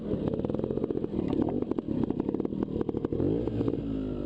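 Trials motorcycle engine running at low revs, with the revs changing about three and a half seconds in.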